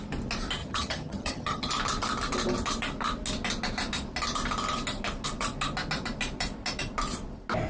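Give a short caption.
Metal spoon scraping and tapping inside a steel mixer-grinder jar, a quick run of small clicks and scrapes, as coarsely ground masala paste is spooned out. A few knocks come first as the jar is handled.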